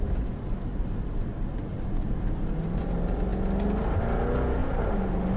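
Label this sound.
car engine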